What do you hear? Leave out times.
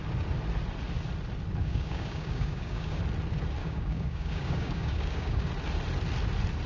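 Heavy rain falling on a car's windscreen and roof, heard from inside the cabin, over a steady low rumble of the moving car on the wet road.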